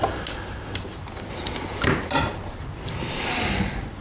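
Light clicks and knocks of a charger's crocodile clamp and a cotton-wool-wrapped bolt being handled on a wooden workbench, the sharpest click about two seconds in, then a brief soft rustle near the end.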